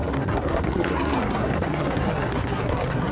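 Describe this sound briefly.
Steady rush of wind buffeting the microphone on the deck of a moving harbor cruise boat, over the boat's engine and water running past the hull.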